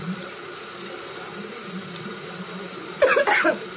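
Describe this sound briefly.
A person coughing.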